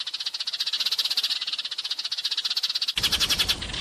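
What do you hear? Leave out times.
A dense chorus of many sparrows chirping rapidly: a recorded flock call used to lure sparrows.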